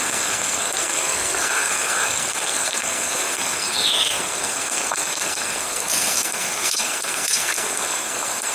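Steady high-pitched insect trill, with a short chirp about three and a half seconds in and two sharp clicks about six and a half seconds in, half a second apart.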